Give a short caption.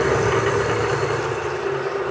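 Deburring wheel on a bench grinder working the edge of a steel bracket.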